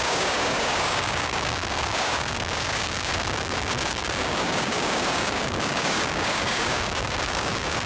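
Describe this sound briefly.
Motorcycle on the move: loud, steady wind noise on the microphone, with the engine and road noise running underneath.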